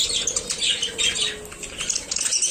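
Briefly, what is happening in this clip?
A flock of budgerigars chirping and chattering in an aviary, with many quick high chirps that rise and fall in louder spells.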